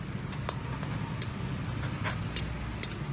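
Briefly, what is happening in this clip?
Metal ladle clinking and scraping against a metal wok as Maggi noodles are stirred in their broth, about ten sharp clinks at irregular intervals. Under it is a steady low rumble.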